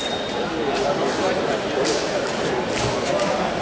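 Indistinct chatter of many voices echoing in a large sports hall, with a few faint knocks mixed in.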